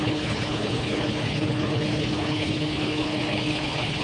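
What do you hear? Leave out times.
Loud, steady noise of a parked airliner and its ground-service equipment: an engine hum with a few steady tones over a rushing hiss.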